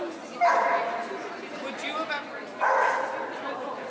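A dog barking twice, two loud short barks about two seconds apart.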